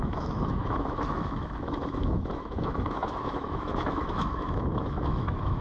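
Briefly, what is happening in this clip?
Orbea Wild FS electric mountain bike rolling along a dirt trail covered in dry leaves: steady tyre noise and wind buffeting the microphone, with scattered light knocks from the bike over bumps.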